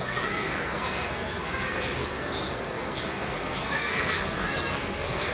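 Birds chirping, short rising-and-falling calls every second or so, over a steady background noise.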